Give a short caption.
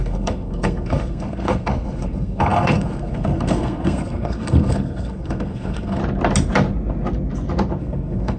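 Irregular small clicks and taps of plastic and wiring being handled at a wall switch box, with the snap of a light switch rocker being pressed.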